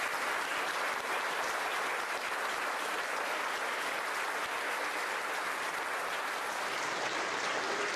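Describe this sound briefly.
Concert audience applauding steadily, welcoming the soloists onto the stage.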